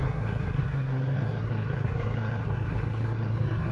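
ATV (four-wheeler) engine running at a steady speed as the quad rides up a dirt trail, a low, even drone.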